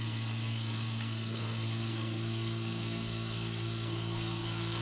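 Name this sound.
milling machine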